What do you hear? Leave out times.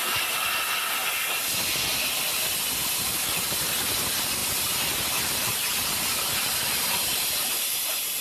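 A 60,000 psi waterjet cutting through a plate: the high-pressure stream gives a loud, steady hiss.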